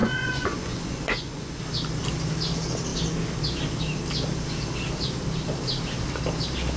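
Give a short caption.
Birds chirping repeatedly in the background.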